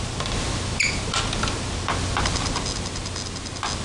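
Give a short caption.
Budgie giving a few short chirps.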